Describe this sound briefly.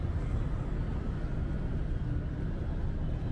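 City street traffic: a steady rumble of vehicles on the road.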